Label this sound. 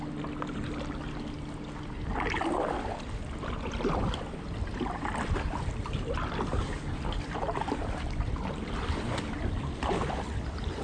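boat engine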